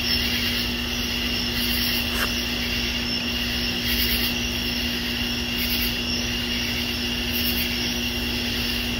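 Night insects calling: a steady high trill, with short, very high-pitched bursts repeating every second or two, over a steady low hum.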